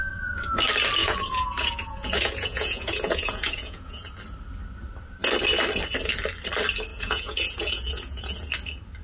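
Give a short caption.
Small plastic balls rattling and clinking as they roll around the tracks of a plastic tower ball-track cat toy, swatted by a kitten.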